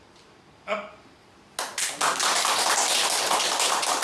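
A small group of people clapping their hands, starting about two seconds in and getting louder, continuing to the end.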